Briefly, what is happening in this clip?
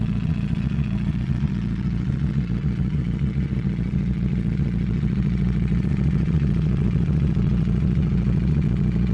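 Ducati Panigale V4's V4 engine through an aftermarket twin-outlet underbody exhaust, stationary.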